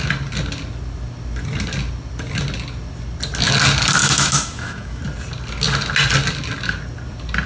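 Plywood gears and parts of a wooden mechanical box model clicking and clattering as it is handled and its gear mechanism worked by hand. A dense run of rapid clicks comes about halfway through, and a shorter one about two seconds later.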